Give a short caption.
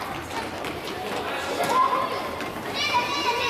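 Young children shouting and calling out during an indoor soccer game in a gymnasium.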